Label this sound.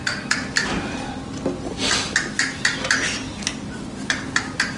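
parrot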